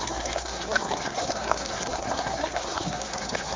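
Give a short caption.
Pot of Guinness Irish stew at a heavy rolling boil, bubbling and popping steadily as it cooks down to thicken.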